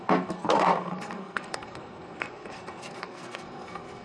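Rolls of washi tape being handled and moved about in a white box organizer: a sharp knock about a third of a second in, a short scraping rustle just before a second in, then light scattered taps and clicks.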